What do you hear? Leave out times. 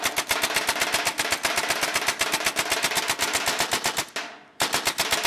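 RAP4 T68 M1919 paintball machine gun firing full auto: several short bursts of rapid, evenly spaced shots.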